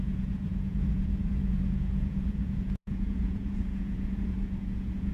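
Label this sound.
machine hum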